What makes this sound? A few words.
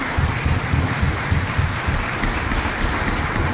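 applause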